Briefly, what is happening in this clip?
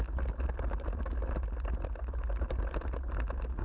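Steady rush of wind on the microphone, with the low rumble of a dog-pulled rig's wheels rolling over a rough forest track.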